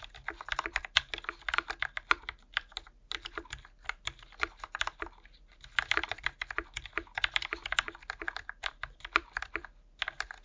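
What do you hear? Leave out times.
Typing test on an iNETT Square.X 60 polycarbonate mechanical keyboard.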